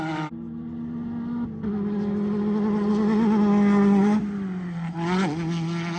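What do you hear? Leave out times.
Off-road race car engines running hard and revving as the cars pass, the pitch rising and falling.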